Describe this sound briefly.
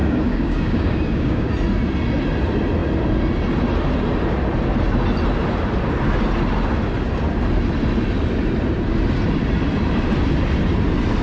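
CSX freight train rolling past, a steady, loud sound of steel wheels running on the rails, with faint high ringing from the wheels.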